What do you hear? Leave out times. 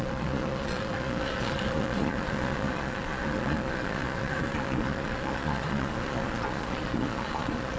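Ropa Maus 5 sugar-beet cleaner-loader working a beet clamp. The machine runs steadily while beets rattle and knock through its pickup, cleaning rollers and conveyors.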